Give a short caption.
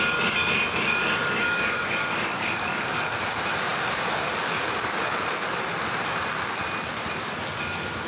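Lionel model train running fast close by.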